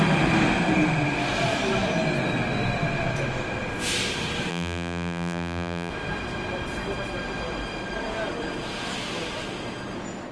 Sound effects > Vehicles
Recorded with Zoom H6 XY-Microphone. Location: Athens / Greece; standing in the middle of the subway station